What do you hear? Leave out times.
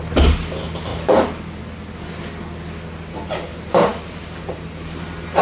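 Stiletto high heels clicking on a hard wooden-look floor.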